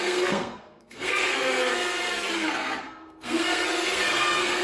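Electric winch on a homemade clamshell loader bucket for a garden tractor, running in three runs of about two seconds with brief stops between, a motor-and-gear whine as the winch pulls the bucket open and shut.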